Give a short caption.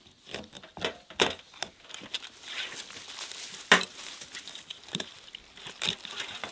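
Water poured in a thin stream over a whole sturgeon on a metal tray while hands rub and wash it: trickling and splashing, with many irregular wet slaps and knocks against the fish and tray.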